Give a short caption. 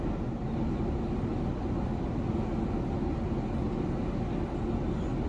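Steady cabin noise of an Airbus A380 airliner in cruise.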